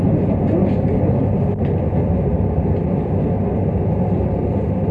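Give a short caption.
Steady low rumble of room ambience from a crowded playing hall, recorded on old newsreel sound with a faint constant hum.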